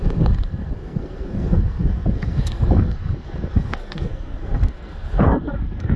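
Wind buffeting the microphone in uneven gusts, with scattered light knocks and rustles from clothing and gear moving against the body-mounted camera.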